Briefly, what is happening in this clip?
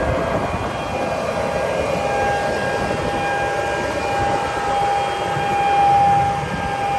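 A John Deere tractor pulling a John Deere row-crop planter through a field.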